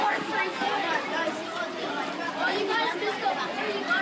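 Background chatter of several people talking at once at a distance, with no single clear voice.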